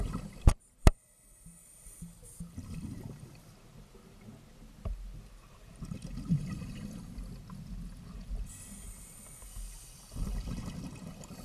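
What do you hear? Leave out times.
Muffled underwater noise picked up by a submerged camera: a low, uneven rumble of moving water that swells and fades.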